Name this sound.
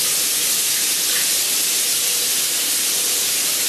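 shower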